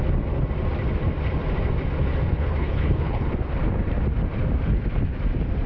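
Loud, steady rush of wind and road noise on a camera mounted low on a Royal Enfield Thunderbird 350X riding at highway speed. It cuts in abruptly just after the start.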